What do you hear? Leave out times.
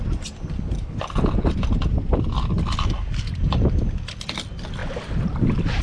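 Wind rumbling on the microphone aboard a small fishing boat at sea, with many irregular knocks and clatters on board.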